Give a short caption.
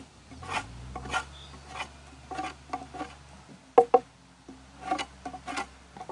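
Wooden plank being smoothed by hand.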